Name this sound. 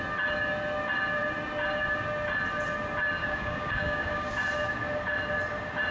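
locomotive bell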